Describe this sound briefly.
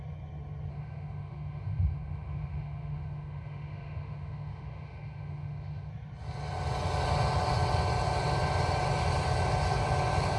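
Distant combine harvester and tractor running steadily as a low rumble while the combine unloads soybeans into a tractor-pulled grain cart.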